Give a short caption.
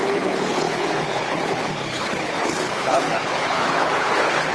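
Street traffic: a motor vehicle passing close by.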